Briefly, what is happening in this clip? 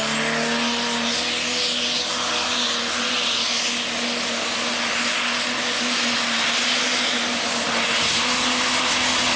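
International Light Pro pulling tractor's diesel engine revving up as it launches off the line and pulls the sled at full load.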